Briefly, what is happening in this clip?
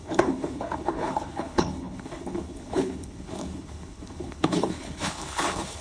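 A small plastic toy figure being moved by hand through paper bedding in a wire cage: irregular light clicks and taps with soft rustling.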